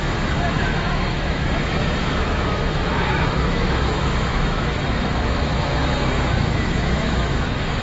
Sec., Yuanji Rd., Ershui Township - in the traditional market area
Walking in the traditional market area, lunar New Year, Traffic sound, Bird sounds
Binaural recordings, Sony PCM D100+ Soundman OKM II